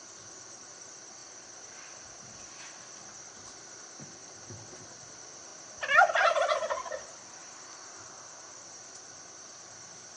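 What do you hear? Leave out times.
Turkey gobbling.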